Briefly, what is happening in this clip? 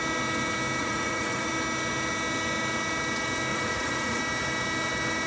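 A steady machine hum made up of several constant tones, with no distinct clicks or knocks.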